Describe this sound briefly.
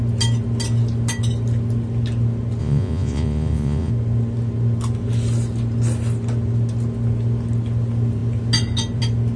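Cutlery clinking and scraping against dishes in scattered, irregular strikes, as someone eats a meal, over a steady low hum.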